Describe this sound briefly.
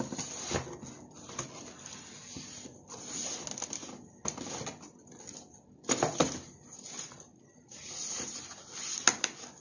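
Packing tape being peeled and torn off a cardboard shipping carton, with cardboard rustling as the flaps are pulled open.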